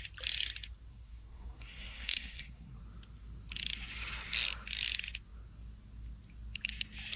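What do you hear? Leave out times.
Ultralight baitcasting reel working in short, irregular spurts of gear and drag clicking while a big carp fights on light line with a loose drag. A thin steady high tone runs underneath.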